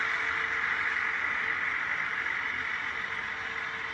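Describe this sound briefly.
Model freight train rolling past close by, its diesel locomotives' onboard engine sound running with a steady hum.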